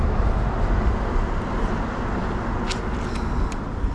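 Steady low rumble of urban outdoor background noise, with a few faint clicks about three seconds in.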